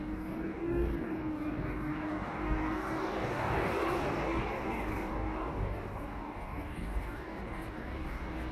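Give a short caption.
A car driving past close by on the street.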